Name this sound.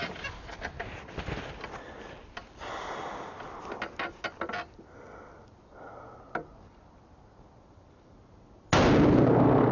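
rifle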